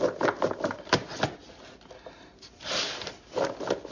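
Cubed zucchini and cauliflower tossed in a clear bowl, shaken rapidly to coat them in olive oil and seasoning: a fast, even rattle of about seven shakes a second. It pauses midway, a short hiss comes about three seconds in, and the shaking starts again near the end.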